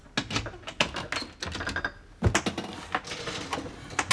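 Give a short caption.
A front door being worked and opened: a run of irregular clicks, rattles and knocks from the latch, lock and letterbox flap.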